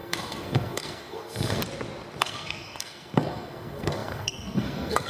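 Badminton rackets striking a shuttlecock in a rally, a string of sharp irregular hits with the loudest about three seconds in, mixed with short squeaks of court shoes on the hall floor near the end.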